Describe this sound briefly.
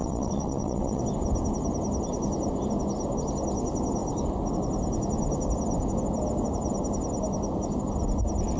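Insects chirping in a steady high pulsing trill over a low outdoor rumble.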